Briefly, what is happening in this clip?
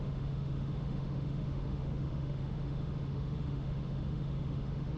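Helicopter in flight: a loud, steady drone with a strong low hum that does not change.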